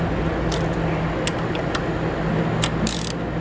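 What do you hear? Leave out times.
Steady background hum, with a few scattered metallic clicks and a short rattle from a socket ratchet tightening a motorcycle's front brake caliper bolts.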